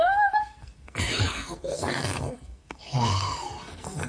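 A person voicing zombies: a short high-pitched cry, then three breathy, rasping groans.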